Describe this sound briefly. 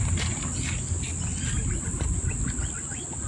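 Kangaroo eating grain from an open hand.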